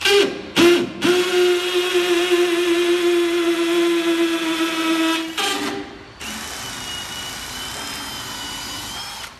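Cordless drill turning a 24-inch auger bit as it bores a hole: two short trigger blips, then the motor runs under load with a steady whine for about four seconds. After a brief burst it carries on at a lower, steadier whir until just before the end.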